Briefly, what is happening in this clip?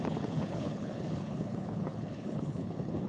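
Large farm tractor's turbo diesel engine running steadily under load while pulling a tillage implement, with wind buffeting the microphone.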